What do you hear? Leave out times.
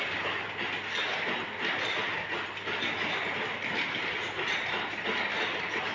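Steady, loud workshop machinery noise with a constant low hum and a continuous fine rattle, while an induction heater's coil heats a bundle of steel rods.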